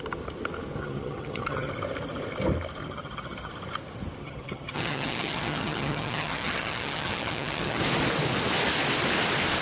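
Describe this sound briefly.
Underwater recording on a rocky reef: a muffled wash of water with scattered sharp clicks and a couple of louder swells.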